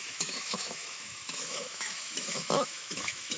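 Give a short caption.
Sliced onions sizzling in hot oil in a karahi, with a steady hiss, while a spatula stirs them, scraping and knocking against the pan in irregular strokes.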